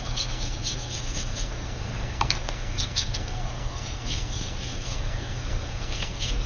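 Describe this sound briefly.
Watercolour brush stroking across paper: soft, scratchy swishes in short runs, with a steady low hum underneath.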